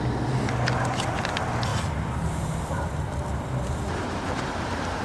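Steady low rumble of vehicle traffic over the hiss of a propane camp stove burner, with a few light clicks as a food packet is handled.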